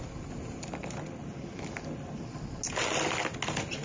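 Frozen cauliflower florets rustling and clattering as they are handled in a plastic bowl, with a burst of crackly rustling near the end over a faint steady hiss.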